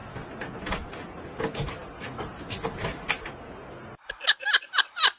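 A cat pulling and hanging on a wooden wardrobe door's knob, the knob and door clicking and knocking over a steady rustling noise. About four seconds in this stops abruptly and gives way to a quick run of short, high voice sounds.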